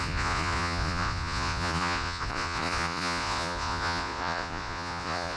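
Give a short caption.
Electric mountain bike rolling down a snowy forest trail: a steady hiss of the tyres through snow, with occasional knocks and rattles from the bike.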